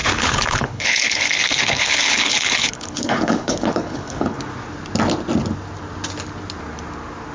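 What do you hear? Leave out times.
Food preparation sounds: dry ingredients such as oats, hemp seeds and chia seeds poured from a metal measuring scoop into a wooden bowl, with light knocks of the scoop.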